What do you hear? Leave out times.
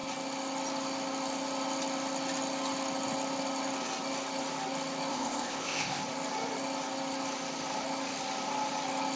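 Wood lathe turning a yellow wood blank while a hand-held gouge cuts it, shavings tearing off.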